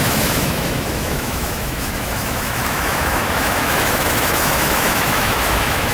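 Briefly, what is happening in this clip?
Ocean surf breaking and washing up the shore.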